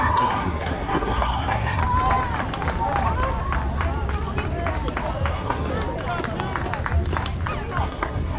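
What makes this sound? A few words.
cheering voices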